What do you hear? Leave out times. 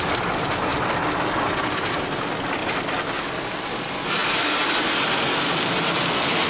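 Spinning cloth brushes and water spray of an automatic soft-touch car wash scrubbing the car, heard from inside the closed cabin: a loud, steady rush of noise that shifts in tone several times.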